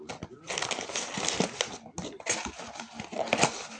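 Paper takeaway food packaging crinkling and rustling as it is handled and opened, a dense run of small crackles with a brief pause about halfway through.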